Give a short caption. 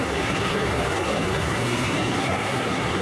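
Electric freight train passing close by.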